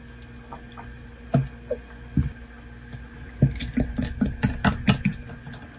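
Thick drinkable blueberry yogurt glugging out of a plastic bottle into a glass mug: a quick run of soft glugs about halfway through, after a few light knocks of bottles on the counter.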